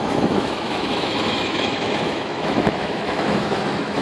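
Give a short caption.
Hong Kong double-decker tram running along its tracks: a steady noise of steel wheels on rail.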